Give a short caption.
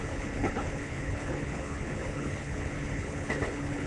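Kotoden 1070 series electric train running, heard from inside the car.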